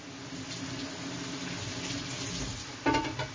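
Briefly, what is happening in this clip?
Prawns and broccoli sizzling steadily in a frying pan as the sauce cooks down.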